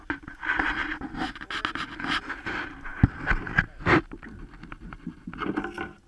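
Irregular clicks, knocks and scrapes from handling a trim board and a tape measure at a miter saw, with two louder knocks in the middle.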